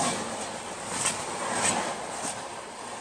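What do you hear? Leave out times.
An express train's LHB coaches rushing past on the adjacent track at close range.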